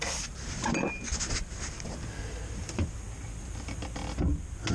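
Wooden cockpit locker lid on freshly screwed hinges being lowered shut: a few clicks and light knocks of wood and hardware, with one dull thump near the end as the lid settles onto its frame.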